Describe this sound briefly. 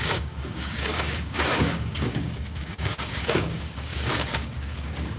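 A series of fabric rustles and handling noises from a jacket brushing close against the phone's microphone as the person shifts about.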